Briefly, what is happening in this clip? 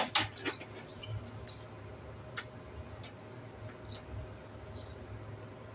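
Yellow electrical wire being pushed and pulled through grey flexible corrugated PVC conduit by hand, with short scraping and clicking handling noises in scattered spells and quieter stretches between.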